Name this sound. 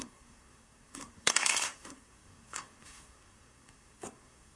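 slime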